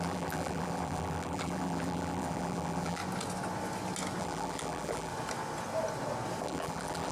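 Plastic air filter housing being handled and pressed into place on a small mower engine: a scatter of short sharp clicks and taps, mostly in the second half, over a steady low hum.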